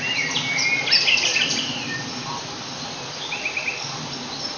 Frouzins, France - Birdsongs, wetland area Bidot park
Birdsongs in wetland area.